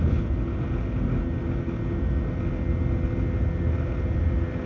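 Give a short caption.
Jet airliner engines and airflow heard inside the cabin during the climb after takeoff: a steady heavy low rumble with several steady engine tones above it.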